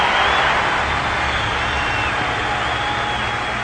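Live audience applauding and cheering, with a few whistles, slowly dying down.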